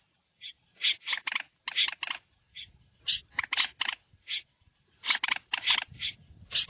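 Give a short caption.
Bird-lure recording of common moorhen and snipe calls mixed together: quick runs of short, sharp calls, bunched into clusters with brief pauses between, repeating throughout.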